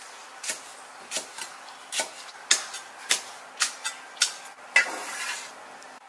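Cleaver chopping green garlic on a thick end-grain wooden chopping block: about ten separate knocks of the blade on the wood at an uneven pace. Just after four and a half seconds in, a longer scrape as the chopped pieces are swept off the board.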